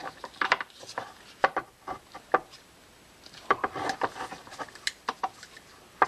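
Irregular small clicks and taps from the wire bale and rotor of a Penn Battle 4000 spinning reel as they are handled, with the bale being worked into alignment.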